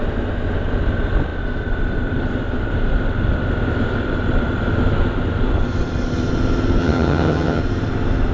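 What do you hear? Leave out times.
Motorcycle engines running steadily in a large group ride: a continuous low rumble with a faint, steady high whine.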